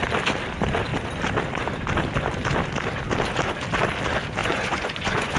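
Running footsteps of a person jogging over leaf-littered grass and dirt: a quick, uneven run of short thuds and rustles.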